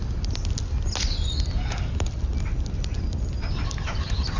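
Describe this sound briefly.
Birds chirping in short bursts over a low steady rumble and scattered crackles from a tiny wood fire.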